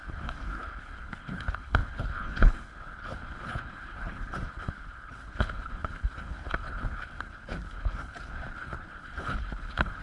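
Kayak paddle strokes splashing through choppy creek water beside a plastic kayak, with irregular splashes and knocks about once a second, the loudest about two seconds in, over a steady rush of water and wind rumble on the microphone.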